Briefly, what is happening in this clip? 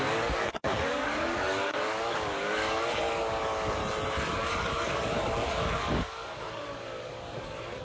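Performance car engines revving hard during burnouts, the revs climbing and dropping again and again, with tyre squeal from spinning wheels.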